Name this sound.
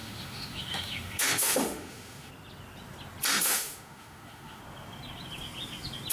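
nail gun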